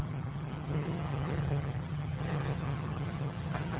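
City street traffic: a passing motor vehicle's low engine rumble swells about a second in and fades near the end.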